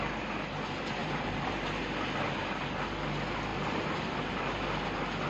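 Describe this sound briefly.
Concrete mixer running steadily with stone aggregate and wet concrete churning inside.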